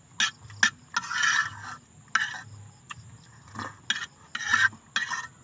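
Metal fork and spoon scraping and clinking against a frying pan as leftover rice and sauce are gathered up: two sharp clinks near the start, then a run of short scrapes, one longer about one and a half seconds in.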